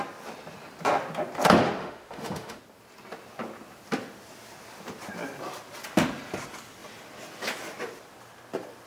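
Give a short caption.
Plastic retaining clips of a 2007 Toyota Corolla's interior door trim panel snapping loose one after another as the panel is pried away from the metal door.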